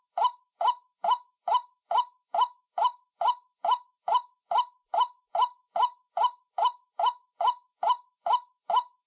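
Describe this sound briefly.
White-breasted waterhen (kareo padi) calls played as a bird lure through a small speaker.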